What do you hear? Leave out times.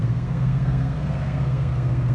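An engine running steadily, its low hum broken into a rapid, even pulse of firing strokes.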